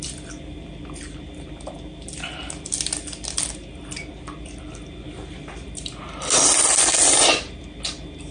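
Boiled crawfish being cracked and peeled by hand, with small crackling clicks of shell, and chewing. About six and a half seconds in comes a loud slurp lasting about a second, as a crawfish is sucked.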